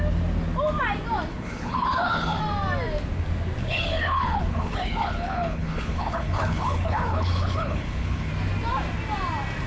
Old port, Corfu, Greece - Old Port Square - Πλατεία Παλαιού Λιμανιού
Children playing. Cars and motorbikes passing by. The square is surrounded by a parking and El. Venizelou Street.